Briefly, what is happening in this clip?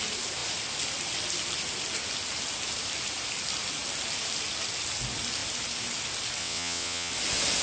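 Heavy rain falling steadily on wet paving and pooled water: a dense, even hiss of drops splashing.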